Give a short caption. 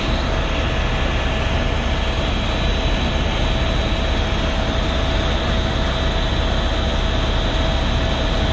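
Helicopter cabin noise in steady flight: a loud, deep rumble of the rotor and engine with a constant whine over it.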